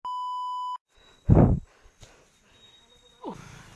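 A steady 1 kHz test-tone beep, the kind played over television colour bars, lasting under a second. It is followed about one and a half seconds in by a louder brief burst of noise, and near the end by a short tone that glides downward.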